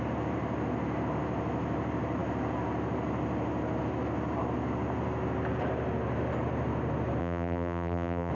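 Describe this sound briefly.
Steady drone of a boat's engine running under way, with a constant low hum and water and wind noise, heard from on deck.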